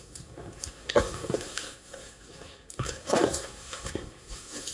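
Cardboard shipping box being handled as its top flaps are pulled open and folded back. There are two short cardboard knocks or flaps, about a second in and again a little after three seconds, with faint rustling between them.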